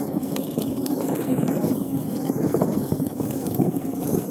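Wind buffeting the microphone over the steady rumble of an Inmotion V5F electric unicycle's tyre rolling fast along a dirt trail, with scattered small clicks and ticks.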